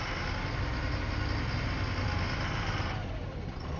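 Loaded truck's diesel engine running as the truck crawls along at low speed, a steady low rumble with a hissing layer on top that eases about three seconds in.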